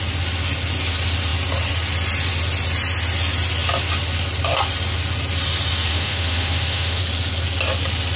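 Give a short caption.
Persimmon slices sizzling steadily in olive oil in a small frying pan, over a low steady hum. A few brief scrapes and taps come from a knife turning the slices in the pan.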